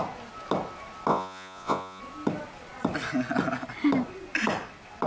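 A metal pipe pestle pounding coffee beans in a small clay mortar: about ten sharp knocks in a steady rhythm, a little under two a second.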